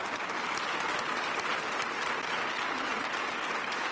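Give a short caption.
Audience clapping steadily, a dense sustained round of applause.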